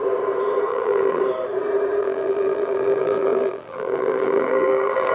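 Yucatán black howler monkeys roaring: a long, steady, droning call that breaks off briefly about three and a half seconds in and then starts again.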